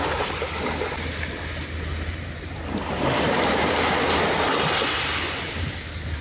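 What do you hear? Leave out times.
Small waves breaking and washing up a coarse, shelly sand shore: rushing surf that swells and falls back in three surges.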